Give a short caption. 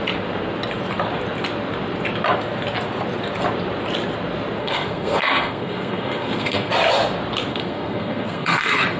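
Scattered scrapes and clinks of fingers and a spoon on a steel plate as the last of a rice meal is gathered up, a few louder.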